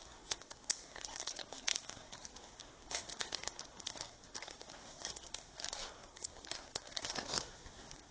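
Plastic zip-top baggie being zipped shut and handled: faint crinkling of the plastic with many small, irregular clicks.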